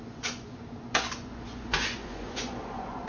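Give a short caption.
Metal drywall knife scraping joint compound across a patched wall, about six short scraping strokes.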